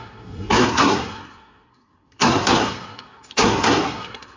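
Handgun shots at an indoor shooting range: three sharp double cracks about a second or more apart, each trailing off in the range's reverberation.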